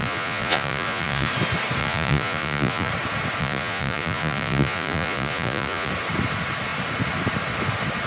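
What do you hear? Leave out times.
Electric fan running steadily, a constant whir with an uneven low rumble from its airflow.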